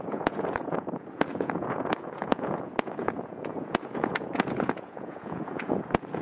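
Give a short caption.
Professional fireworks display: a dense, continuous run of sharp bangs and crackling from many shells bursting.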